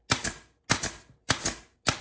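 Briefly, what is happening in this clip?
Senco pneumatic brad nailer firing brads through a thin ring into a plywood base.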